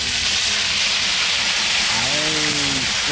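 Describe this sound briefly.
Small tilapia going into a pot of hot frying oil, setting off a sudden loud, steady sizzle.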